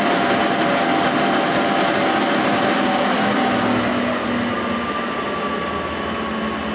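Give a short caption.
Fujitsu Siemens RX300 S5 rack server's cooling fans running at full speed with a steady whine and rush of air during power-on self-test.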